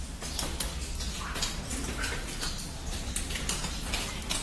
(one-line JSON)
{"title": "Audun-le-Tiche, France - Audun shaft", "date": "2016-08-20 10:40:00", "description": "Sound of the water falling in the Audun-le-Tiche ventilation shaft, which is 80 meters deep.", "latitude": "49.46", "longitude": "5.96", "altitude": "338", "timezone": "Europe/Paris"}